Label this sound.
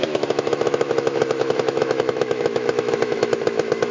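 chainsaw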